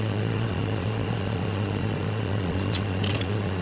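A steady low electrical-sounding hum with a buzz in it, with a brief rustle about three seconds in.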